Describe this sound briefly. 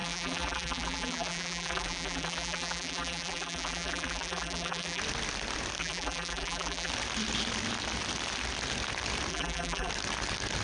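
Steady rain falling, an even hiss dotted with many small drop ticks.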